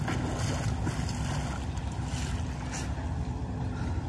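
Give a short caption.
Wind rumbling on the microphone.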